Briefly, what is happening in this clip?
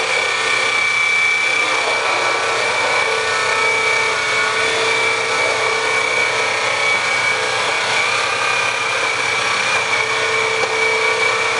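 Swivel Sweeper G2 cordless floor sweeper running, its small battery motor giving a steady whine as its rotating brushes sweep over a hardwood floor.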